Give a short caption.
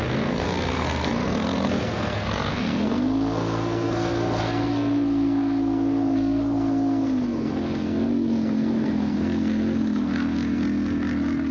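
Quad bike (ATV) engine running under way in sand, its revs rising and falling with the throttle.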